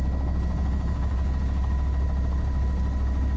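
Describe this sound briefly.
Helicopter in flight heard from inside the open-doored cabin: a loud, steady drone of rotor and engine, with a thin steady whine above it.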